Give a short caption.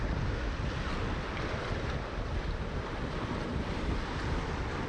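Sea surf washing and sloshing among shoreline boulders, with strong wind buffeting the microphone in a steady low rumble.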